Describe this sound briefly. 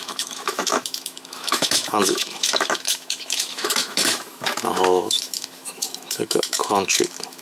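Irregular small plastic clicks, taps and rattles as the parts of an electroplated gold Tomica Drive Head transforming toy robot are handled, folded and snapped into their catches.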